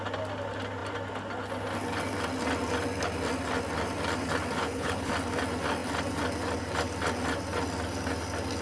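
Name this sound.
metal lathe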